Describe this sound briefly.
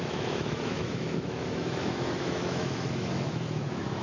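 Steady, loud rumbling noise with a deep low end and no distinct events.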